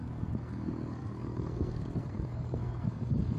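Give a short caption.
Single-engine light aircraft's propeller engine running steadily at low taxiing power, heard from a distance.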